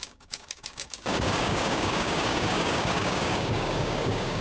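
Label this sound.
typewriter, rainstorm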